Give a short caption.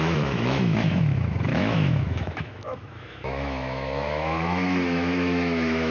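Enduro dirt bikes climbing a steep muddy slope one after another, their engines revving up and down hard as the rear wheels dig and spin.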